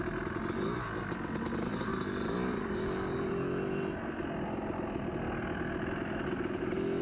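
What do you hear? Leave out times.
Yamaha YZ250 two-stroke dirt bike engine revving up and down repeatedly as it is ridden, rising and falling with the throttle.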